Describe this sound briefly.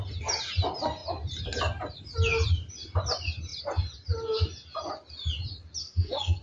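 Birds chirping and chickens clucking.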